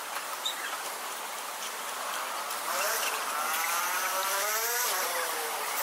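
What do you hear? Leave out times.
Fast-forwarded outdoor background sound: the speed-up turns the ambience into thin, squeaky chirping.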